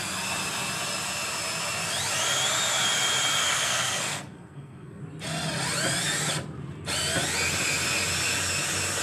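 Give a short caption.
Scissor jack being wound down with its crank rod to lower the car, a grinding mechanical tool noise.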